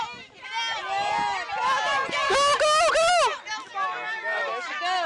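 High-pitched voices shouting and calling out, with the loudest, highest yelling about two to three seconds in.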